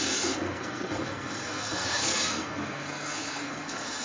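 Ford Transit MK1 rear brake drum being turned by hand, its freshly adjusted brake shoes rubbing lightly inside it with a rasping swish that swells three times. The light drag shows the shoes are set close to the drum.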